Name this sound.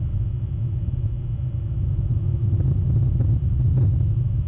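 microphone rumble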